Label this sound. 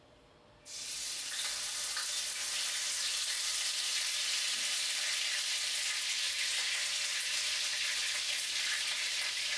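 frying food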